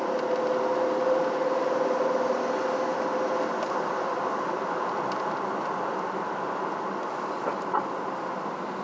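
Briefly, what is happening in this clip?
Vehicle driving.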